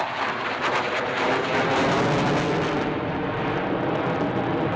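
F-22 Raptor's twin jet engines at high power in a hard-pulling turn: loud, ragged jet noise with crackle. About three seconds in, the sharpest crackle fades and a duller steady jet noise carries on.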